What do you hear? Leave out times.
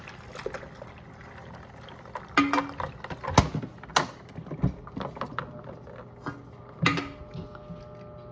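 A toy front-loading washing machine washing a load: after a few knocks and a brief motor hum, the drum turns with water sloshing inside, over a fast, continuous clicking rattle from its small motor and gears.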